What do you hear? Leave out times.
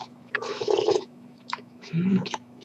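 Someone slurping and chewing pork noodle soup.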